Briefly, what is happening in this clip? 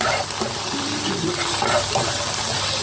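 Diced vegetables and sliced fish cake sizzling in oil in a frying pan, stirred with a spatula that scrapes and clacks against the pan.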